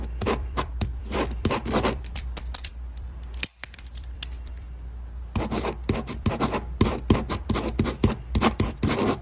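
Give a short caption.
Ballpoint pen writing on paper in bursts of quick, scratchy strokes and ticks, separated by short pauses, over a steady low hum.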